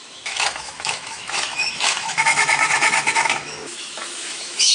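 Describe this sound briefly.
Cooking sounds: a wooden spoon stirring and scraping a thick meat-and-white-sauce mixture in a frying pan.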